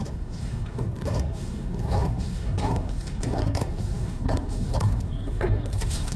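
Scissors cutting through brown paper pattern sheet: a run of about a dozen irregular snips, roughly one every half second to second, over a low steady hum.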